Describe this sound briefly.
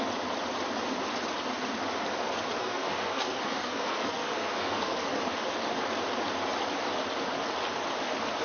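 Steady rush of running water at a spring-fed aqueduct intake, an even, unbroken sound with no change in level.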